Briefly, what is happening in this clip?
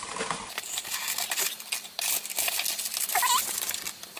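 Paper packaging of a Glossybox beauty box crinkling and rustling as hands rummage through it for the products.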